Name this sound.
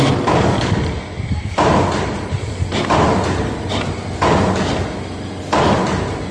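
biscuit machine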